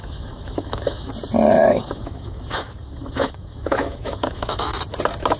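A Phillips screwdriver turning a stiff, weathered screw in a plastic telephone network interface box: scattered clicks and scraping as the handle is worked round. A brief louder sound about one and a half seconds in.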